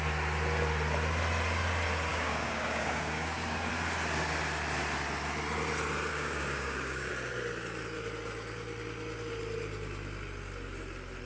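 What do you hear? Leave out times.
Old four-wheel-drive jeep's engine labouring under load as it crawls up a steep rock slope.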